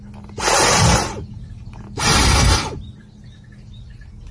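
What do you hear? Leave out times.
A cat hissing over and over.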